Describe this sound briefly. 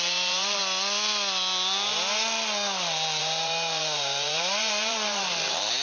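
Gas chainsaw ripping a log lengthwise along a guide to square it into a 6x6 beam, its engine held at high revs that sag and recover a few times under the load of the cut.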